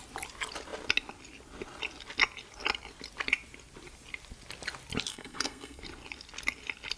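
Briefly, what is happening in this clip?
Candy being chewed and bitten close to the microphone, with many irregular sharp clicks and crunches.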